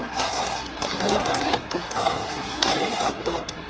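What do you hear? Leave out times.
A spoon scraping around the bottom of a pot as milk kheer is stirred to keep it from sticking and burning. The scraping is continuous and uneven, with a few sharp knocks of the spoon against the pot.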